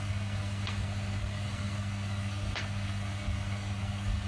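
Chicken sisig frying in a pan on a gas stove: a steady hiss over a low hum, with three short sharp pops about two seconds apart.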